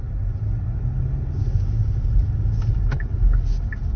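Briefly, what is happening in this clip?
Hyundai Grandeur hybrid driving in city traffic.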